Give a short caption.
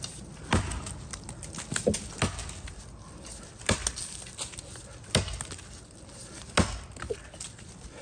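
An axe chopping into the trunk of a standing tree, cutting a notch in its side.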